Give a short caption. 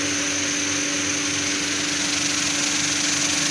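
120-litre vibratory finishing machine running: a steady motor hum under a dense, even rattle of metal parts churning with red cone-shaped and grey cylindrical polishing media in the bowl.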